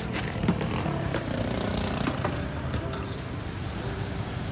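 Hot oil in a wok sizzling and bubbling hard as a batch of insects is deep-fried, the sizzle loudest from about one and a half seconds in. A steady engine drone runs underneath.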